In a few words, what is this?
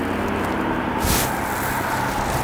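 fire engine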